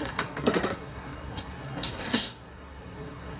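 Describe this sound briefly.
Metal gym-rack parts and hardware being handled during assembly: scattered knocks and clicks, with three short bursts of rattling metal clinks, over a steady background hum.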